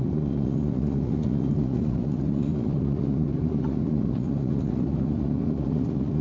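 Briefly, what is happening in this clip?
Steady airliner cabin noise from inside the cabin: the drone of the jet engines and rushing air, with a low steady hum.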